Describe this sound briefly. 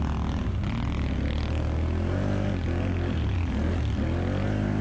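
ATV engine running under load while climbing through snow, its pitch rising and falling with the throttle.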